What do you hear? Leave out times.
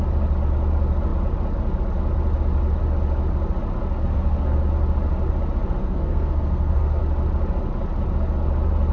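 Bus's MAN D2866 inline-six diesel engine running steadily with a deep, slowly pulsing rumble, heard from inside the cabin.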